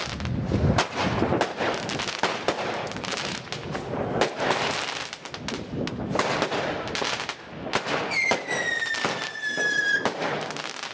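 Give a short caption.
Multishot firework cakes firing: a rapid run of launches and bursting bangs with crackle.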